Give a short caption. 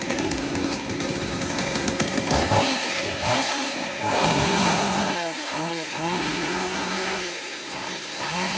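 A freshly rebuilt and modified McCulloch 610 two-stroke chainsaw running with no bar and chain fitted.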